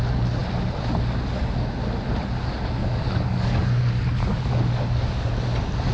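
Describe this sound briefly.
Outboard motor on an inflatable boat running steadily, with wind buffeting the microphone and choppy water slapping the hull.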